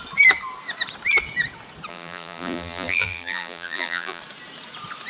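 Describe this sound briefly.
Mixed Australian backyard birds at a feeder.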